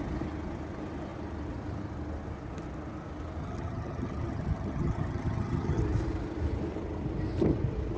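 A steady low hum, then near the end two sharp clicks about half a second apart as the front door of a Mercedes-Benz A-Class is unlatched and pulled open.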